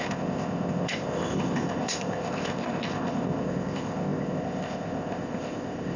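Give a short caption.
Steady low mechanical hum, with scattered light clicks and knocks over it.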